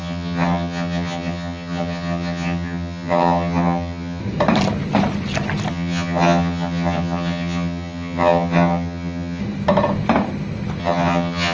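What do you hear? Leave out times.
Wire whisk beating a thin white batter in a bowl: liquid sloshing, with irregular clicks of the whisk's wires against the bowl. A steady low hum runs underneath.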